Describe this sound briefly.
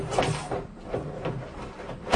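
Knocks and clatter of a steel frame being lowered over and fitted around a plastic barrel.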